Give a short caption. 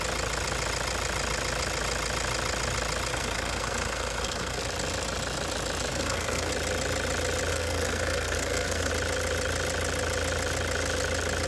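Toyota Hilux D-4D turbodiesel engine idling with a loud knocking from a stuck, faulty fuel injector.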